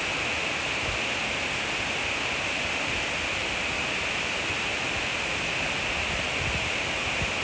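Kebab and shrimp skewers sizzling on a grill: a steady, even hiss.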